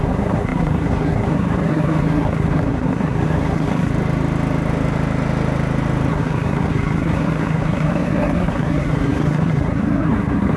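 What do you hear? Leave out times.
Lawn tractor's transplanted 14 hp Kohler Command engine running steadily under way as the tractor drives along.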